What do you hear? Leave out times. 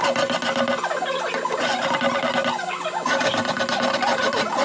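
Small irregular squeaks and clicks of wooden shell-inlay pieces being pressed and worked by hand into a tight-fitting routed recess.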